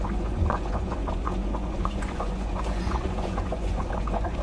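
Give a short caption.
Pork and lentil soup with spinach boiling hard in a large aluminium stockpot.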